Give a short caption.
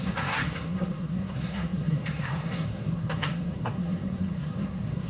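Papers being handled and pages turned, making scattered small rustles, clicks and knocks over a steady low room hum.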